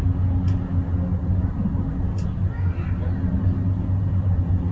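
Steady low hum and rumble inside a moving cable car gondola.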